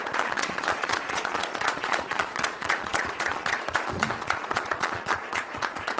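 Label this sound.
applause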